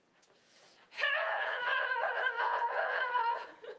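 A young person bursting into loud laughter about a second in, lasting about two and a half seconds before dying away: breaking character and spoiling the take.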